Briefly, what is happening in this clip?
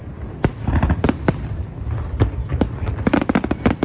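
Aerial fireworks display.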